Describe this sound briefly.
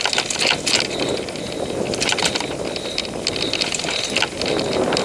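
Mountain bike rolling fast down a dirt forest trail.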